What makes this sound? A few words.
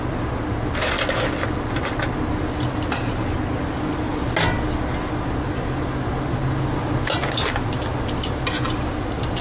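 kitchen tongs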